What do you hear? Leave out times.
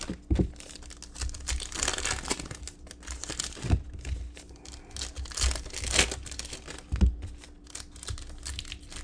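Plastic trading-card pack wrappers crinkling and tearing open in irregular bursts as cards are pulled out and handled.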